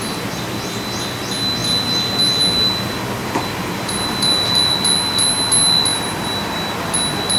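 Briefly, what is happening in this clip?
Japanese wind bell (fūrin) ringing in the breeze.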